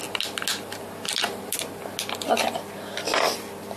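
Clear plastic wrapper crinkling and crackling in irregular sharp bursts as it is handled and pulled open to free a small pink pig eraser.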